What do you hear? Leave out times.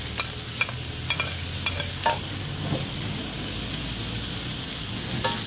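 Metal spatula scraping and tapping in a metal wok as garlic and pork fry.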